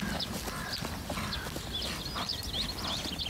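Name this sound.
horse hooves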